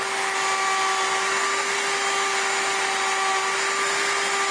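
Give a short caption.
Handheld router motor running steadily at high speed with a constant whine, its bit taking a shallow cut in a disc blank as the disc is rotated under it to rout a concave dish.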